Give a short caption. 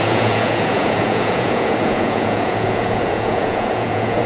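Saikyō Line 205-series electric commuter train running past on the tracks, a steady rumble of wheels on rail with a whine that falls slowly in pitch.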